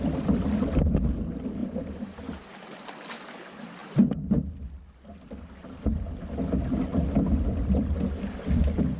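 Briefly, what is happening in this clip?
Shallow swift river water rushing over rocks and past the side of a canoe as it is pulled upstream on a rope, with wind buffeting the microphone.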